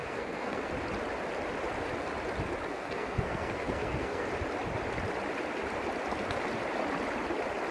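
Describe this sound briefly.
Creek water rushing over rocks in a steady, even rush.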